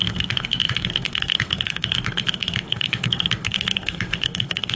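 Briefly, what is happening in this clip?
Fast, continuous typing on a custom mechanical keyboard with lubed, spring-swapped Black Cherry Pie switches in an FR4 half plate and GMK keycaps, a dense stream of keystroke clacks with a brief pause now and then.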